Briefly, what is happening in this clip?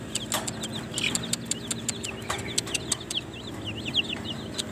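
Caged young fowl chick peeping.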